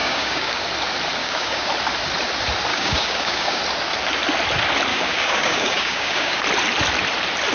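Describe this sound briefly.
Shallow river water running steadily over stones, with occasional splashes from people wading through it.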